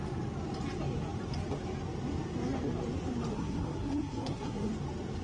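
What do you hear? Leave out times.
Busy eatery ambience: several people talking at once over a steady low background rumble, with a few light clicks.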